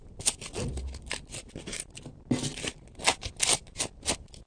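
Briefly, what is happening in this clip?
A strip of hook velcro scraped quickly and repeatedly over crocheted wool yarn, brushing the fibres up into fluffy fur.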